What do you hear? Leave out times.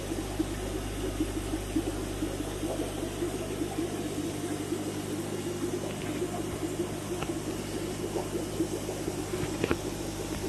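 Large aquarium's filtration running: steady water noise with a low hum, and a couple of short clicks.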